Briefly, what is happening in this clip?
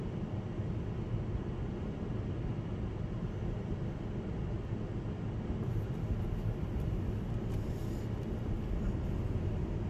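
Steady low rumble of engine and tyre noise heard from inside a vehicle's cabin while driving, growing slowly louder as it gathers speed.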